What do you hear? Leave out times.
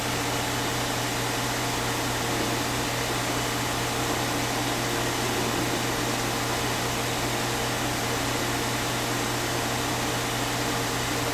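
Steady electrical hum with an even hiss, as from running mains-powered equipment.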